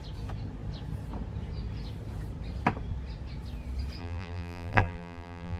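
Birds chirping, and two sharp clicks about two seconds apart from a knife paring the skin off a green papaya.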